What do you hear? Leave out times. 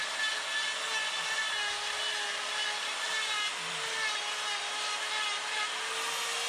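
Electric die grinder fitted with a Saburrtooth carbide burr, running continuously as it grinds wood off a chainsaw carving to clean up the raised letters. A steady high motor whine over a rasping grind, dipping a little in pitch as the burr bites.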